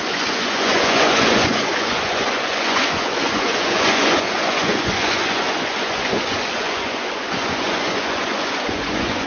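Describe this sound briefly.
Small waves washing and breaking against jetty rocks, with wind buffeting the microphone.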